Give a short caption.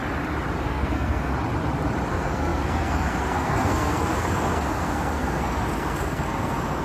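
Steady city street traffic.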